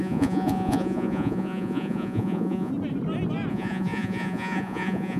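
Outdoor field ambience: wind rumbling on the camera microphone, with faint voices and a steady run of quick, high chirping calls.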